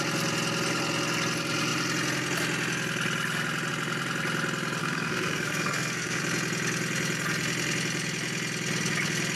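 1997 Mariner 9.9 hp four-stroke outboard motor idling steadily, its leg in a test barrel of water, after settling to idle.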